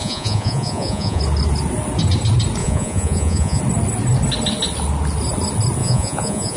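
Insects chirping in repeated trains of quick high-pitched pulses that stop and start, over a steady high-pitched whine and a low rumble.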